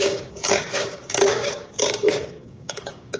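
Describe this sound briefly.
Scissors cutting through a stiff paperboard chip can.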